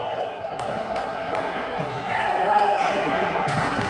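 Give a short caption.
Basketball game sounds in a gym.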